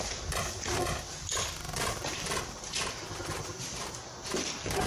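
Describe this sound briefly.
Footsteps of a person walking on hard stairs and floor.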